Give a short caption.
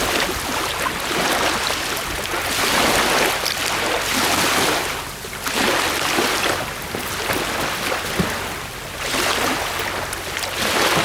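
Small waves washing onto a sand beach.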